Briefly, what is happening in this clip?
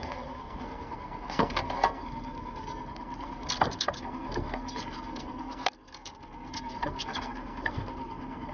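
Mercury outboard motor running steadily at low speed, with scattered clicks and knocks over it.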